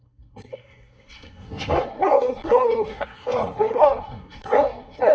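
Dog whining and yipping in a run of short cries that rise and fall in pitch, about two a second, starting about half a second in.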